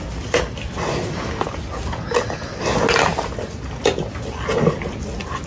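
Lion biting and chewing raw meat: a handful of irregular crunches and smacks, the densest cluster a little past the middle.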